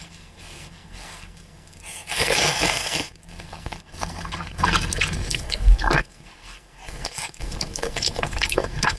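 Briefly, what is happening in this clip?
Close-miked eating of spicy ramyeon with rice cakes and dumplings: irregular wet chewing, biting and slurping of noodles.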